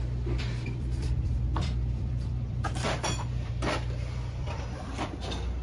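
Scattered knocks and clatters, a few sharp ones about a second apart, over a steady low hum, inside a race-car trailer where racing tyres are being mounted.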